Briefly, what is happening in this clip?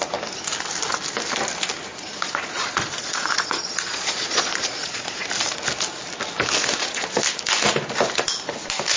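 Plastic shrink-wrap crinkling and crackling as it is torn and peeled off a product box by hand, in a dense run of irregular sharp crackles.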